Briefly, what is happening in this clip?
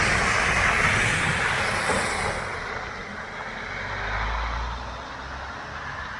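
A car driving through deep floodwater on the road.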